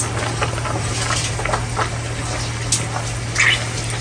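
Pork skin crackling and popping as it deep-fries and puffs into chicharron in hot oil: a steady patter of small, irregular pops and sizzle.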